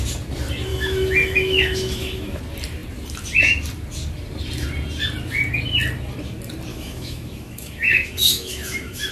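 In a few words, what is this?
bird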